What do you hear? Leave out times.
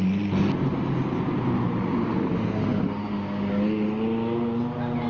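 Supercar engines revving and accelerating past on a city street, heard in a run of short clips cut one after another. It opens with a Lamborghini Aventador Roadster's V12, its pitch rising and falling as it revs.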